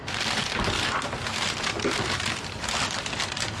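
White packing paper crinkling and rustling as hands dig through it inside a plastic tote. A dense crackle of small clicks starts about a third of a second in.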